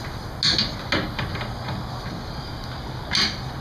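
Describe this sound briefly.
Scattered light clicks and clinks of metal tools and parts being handled.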